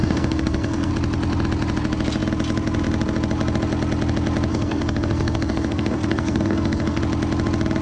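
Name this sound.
moped engine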